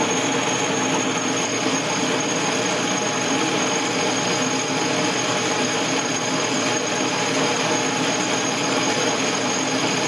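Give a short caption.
Atlas-built metal lathe running steadily under power feed, with its lead screw and gear train engaged, as a high-speed-steel bit turns down an aluminium bar. A constant drive noise with several steady tones and a high whine, a lot noisier with the drive screw engaged.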